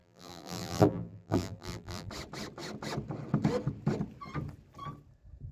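Cordless drill spinning a countersink drill bit into a wooden plank to bore a pilot hole for a screw. It runs steadily for about a second, then chatters in quick short bursts, about four or five a second, with a squealing cut.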